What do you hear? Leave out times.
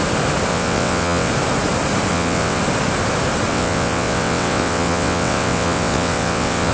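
River water rushing over a low weir in a steady white-water rush, with no break or change.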